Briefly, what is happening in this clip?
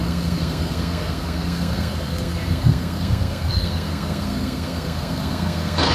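Steady low outdoor rumble with a faint hum.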